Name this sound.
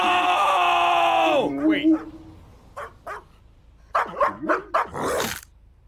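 man screaming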